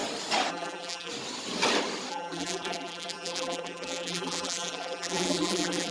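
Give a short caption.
Radio-controlled 2wd short course trucks racing, their motors whining up and down in pitch as they accelerate and brake around the track.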